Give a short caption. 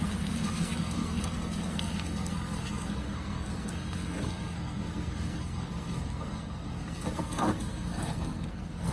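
The 6.7-litre Power Stroke V8 diesel of a 2014 Ford F-250 running at low revs as the truck crawls slowly through deep mud, gradually getting quieter as it moves away.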